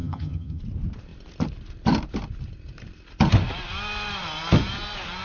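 Split firewood blocks clunking and knocking as they are dropped and stacked into a wooden-sided sled box, about half a dozen knocks. From about the middle on, an engine hums under them, its pitch rising and falling.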